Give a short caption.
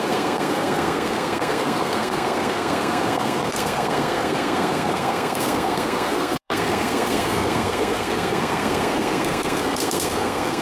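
A steady rushing sound like a flowing stream, with scattered small pops and crackles from the wood fire grilling the catfish on a flat stone.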